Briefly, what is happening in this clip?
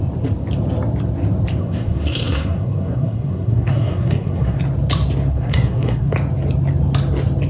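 A person chewing and biting crispy battered onion rings.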